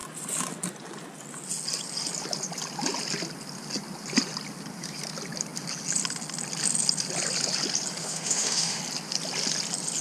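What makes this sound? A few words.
water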